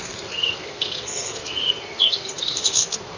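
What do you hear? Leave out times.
Small finches twittering and calling.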